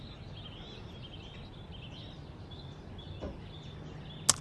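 Small birds chirping over a low, steady background rumble of outdoor ambience, with a couple of sharp clicks near the end.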